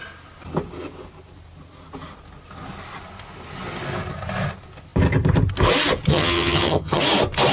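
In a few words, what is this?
cordless drill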